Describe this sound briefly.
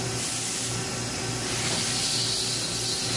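1991 Mazak Super Quick Turn 15MS CNC lathe running a cutting cycle: a steady hum and whine from the spindle and drives, with the hiss of cutting and coolant.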